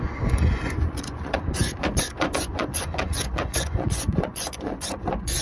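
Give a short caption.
A socket ratchet clicking in quick runs of short clicks while undoing the nuts that hold the fuel filter carrier.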